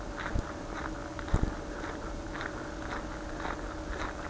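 Footsteps crunching along a towpath at a steady walking pace, about three a second, with two louder thumps about half a second and one and a half seconds in, over a faint steady hum.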